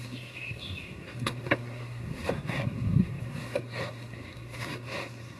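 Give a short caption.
A knife cutting a bunch of leafy greens on a wooden cutting board: irregular sharp knocks and taps of the blade on the board, with leaves rustling.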